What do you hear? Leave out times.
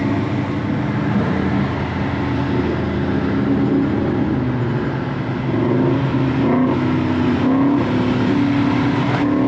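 A manual Dodge Challenger Hellcat's supercharged 6.2-litre V8, heard from inside the cabin, pulling hard in a highway roll race from about 45 mph.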